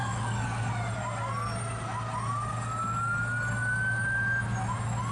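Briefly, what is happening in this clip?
Several fire truck sirens sounding at once, wailing up and down and overlapping, with some giving short rising whoops, over the steady low running of the trucks' engines.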